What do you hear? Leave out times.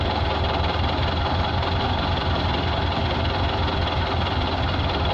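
Diesel engine of a farm tractor hitched to a fully loaded trolley of sacks, running steadily.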